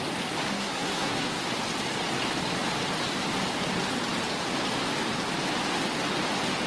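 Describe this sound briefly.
Steady rain falling on the leaves of a mango tree, an even, unbroken hiss.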